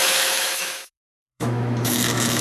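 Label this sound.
angle grinder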